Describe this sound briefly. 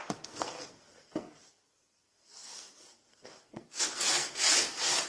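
A few wooden knocks as sawn blocks are handled on a workbench.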